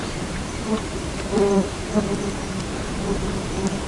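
Flying insects buzzing close by in short passes, over a steady background hiss, with a few faint clicks.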